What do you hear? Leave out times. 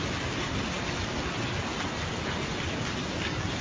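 Heavy rain pouring steadily onto a flooded street, a dense, even hiss of falling water.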